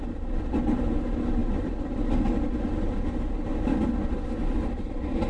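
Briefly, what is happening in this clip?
JR Nara Line electric train running on the rails: a steady low rumble with a hum of several steady tones.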